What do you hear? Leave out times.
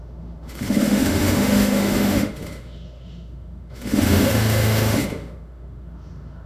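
Jack industrial straight-stitch sewing machine stitching a long seam in a fabric strip.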